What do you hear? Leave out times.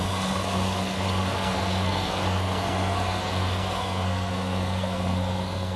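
Kubota DC-70 Plus combine harvester running steadily while cutting and threshing rice: a constant low diesel hum under an even wash of machinery noise.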